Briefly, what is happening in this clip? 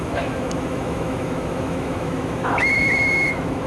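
Regional train of n-Wagen (Silberling) coaches heard from a coach window, with steady wheel and rail running noise.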